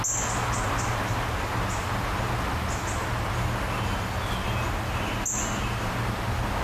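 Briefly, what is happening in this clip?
Outdoor background with birds giving scattered short high chirps and a few quick falling whistles, over a steady hiss and a low hum.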